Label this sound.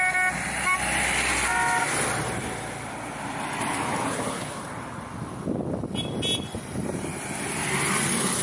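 vintage vehicle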